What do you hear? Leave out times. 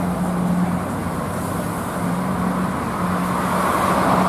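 Road traffic on a city street.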